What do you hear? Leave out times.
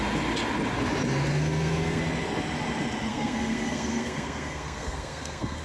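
Stadler CityLink low-floor hybrid tram-train passing on a test run: its running noise builds as it comes near, is loudest as it goes by, and fades as it pulls away.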